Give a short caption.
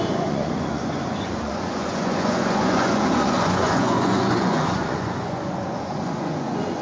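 Road traffic passing close by.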